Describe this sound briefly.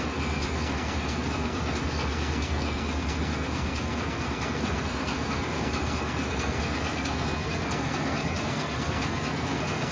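Large diesel engines running steadily in an engine room: a loud, unbroken drone, deepest and strongest in the low range, with faint high whines above it.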